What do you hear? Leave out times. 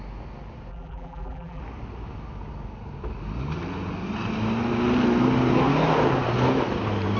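Suzuki SJ410's small three-cylinder petrol engine working hard off road, revved up and down again and again as the 4x4 climbs a muddy bank.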